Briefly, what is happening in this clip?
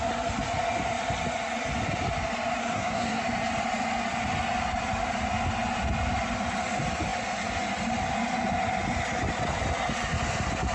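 LNER Class A4 Pacific steam locomotive running slowly into a station platform: a steady hiss with a constant mid-pitched hum over an uneven low rumble.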